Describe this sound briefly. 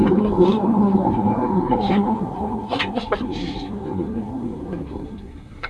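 Sheets of paper being handled and shuffled.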